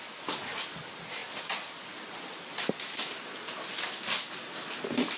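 Australian Shepherds, an adult and a puppy, scrabbling and playing in a wicker dog bed on a tiled floor: faint scattered clicks and scuffles of claws and basket. A brief low sound comes about five seconds in.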